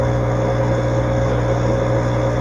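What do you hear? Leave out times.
Steady electrical hum from the running fish-tank equipment: a low drone with fainter higher tones above it, unchanging throughout.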